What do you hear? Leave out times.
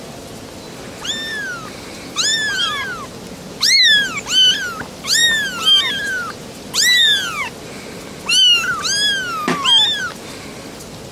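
Newborn kittens mewing over and over.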